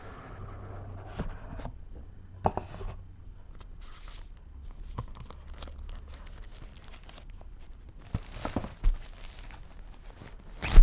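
A tablet's packaging being handled and unpacked by hand: scattered rustles of paper and card, with a few sharp knocks, the loudest about ten and a half seconds in.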